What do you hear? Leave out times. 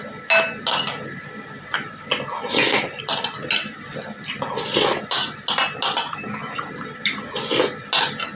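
Metal spoon clinking and scraping against a ceramic soup bowl while eating dumplings in broth.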